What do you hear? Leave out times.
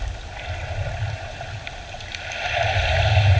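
Shallow sea water heard underwater through a camera housing.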